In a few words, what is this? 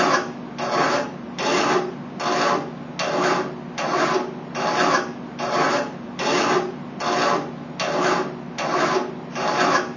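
hand file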